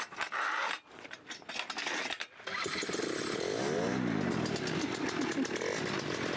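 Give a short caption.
Clicks and knocks from handling the wheeled water skis.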